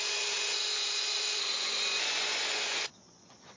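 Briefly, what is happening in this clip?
Power drill running steadily as it bores into a stone step.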